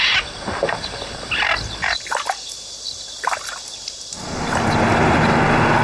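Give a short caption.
Short, scattered animal calls.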